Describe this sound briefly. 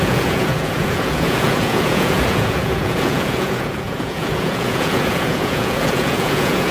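Steady rain on a window.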